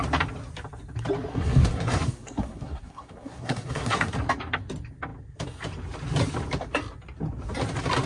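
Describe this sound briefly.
Sailboat creaking and knocking as it pitches hard in a swell with no wind.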